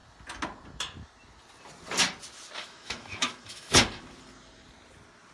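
Hood of a 1947 International KB2 pickup being lowered and shut: a series of metal clunks and knocks, the loudest a little over three and a half seconds in as it slams closed.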